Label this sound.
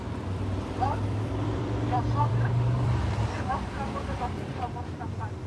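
megaphone voice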